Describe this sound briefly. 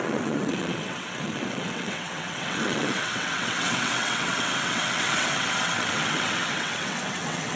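Diesel engine of a farm machine running hard under load as it climbs a steep bank.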